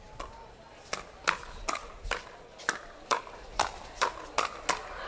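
Pickleball paddles striking a hard plastic pickleball in a fast volley exchange at the net: a string of sharp pops, about two a second at first and quickening to nearly three a second toward the end.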